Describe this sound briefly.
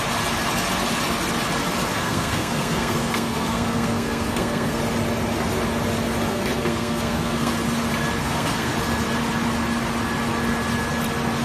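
LDPE plastic film recycling washing line running: electric motors and machinery making a steady, loud noise with a constant hum and a fainter high whine that comes and goes.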